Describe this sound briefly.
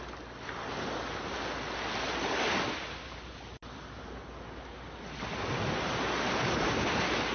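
Ocean waves washing and surging in slow swells.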